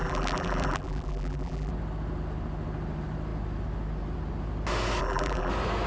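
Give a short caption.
Motorboat engine running steadily while the boat travels at speed, mixed with wind rumble and rushing water from the hull. The noise breaks off for two very short gaps.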